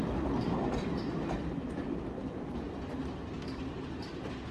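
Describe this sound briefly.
BR Class 33 diesel locomotive 33002, with its Sulzer eight-cylinder engine, passing with a rake of coaches. Its engine gives way to the rumble and clickety-clack of coach wheels over rail joints, fading steadily as the train draws away.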